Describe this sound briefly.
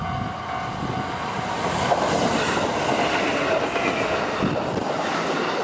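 Japanese level-crossing warning bell ringing with a train passing, its wheels clattering over the rail joints.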